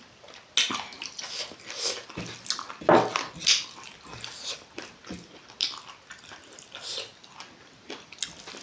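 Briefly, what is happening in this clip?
Close-up mouth sounds of a person eating rice with fried pork by hand: chewing with irregular wet smacks and clicks.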